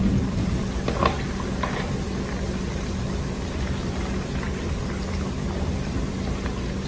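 Chicken wings deep-frying in hot oil in a cast-iron pot, a steady sizzling hiss. A low rumble at the very start and a couple of short clicks about a second in stand out above it.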